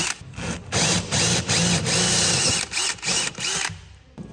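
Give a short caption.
Cordless drill-driver running into the plywood floor of a caravan from underneath.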